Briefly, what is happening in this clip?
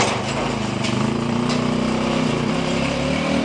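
Small engine of a three-wheeled cargo motorbike running as it pulls away.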